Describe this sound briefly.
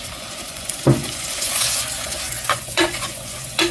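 Wooden spoon stirring green chillies, garlic, ginger and curry leaves as they sauté with a splash of coconut milk in a black pot, over a steady sizzle.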